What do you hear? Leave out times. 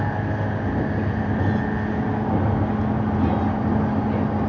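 Cabin running sound of a JR East E233 series electric train, heard inside the motor car MoHa E233: a steady rumble.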